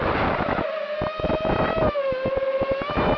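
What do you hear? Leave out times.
Brushless motors and propellers of a Shendrones Krieger mini race quad whining, heard from its onboard camera.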